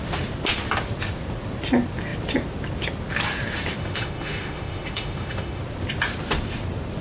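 Pen tapping and scratching on a paper chart as drill bag codes are checked off: faint scattered clicks, the sharpest about half a second in.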